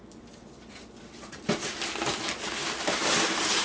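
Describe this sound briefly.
Crumpled packing paper crinkling and rustling as it is grabbed and pulled out of a cardboard box.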